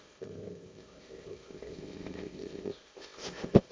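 Plastic wood-glue bottle squeezed to run a bead of glue along an MDF strip, a low rough sound for about two and a half seconds. A loud knock on the workbench comes near the end.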